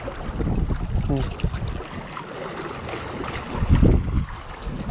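Wind buffeting the microphone in uneven gusts, strongest about four seconds in and again near the end, over lake waves washing against shoreline rocks.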